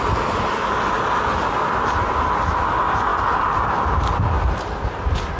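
Steady hiss of wet-street traffic noise that fades about four and a half seconds in, with a few soft, low footstep thumps near the end.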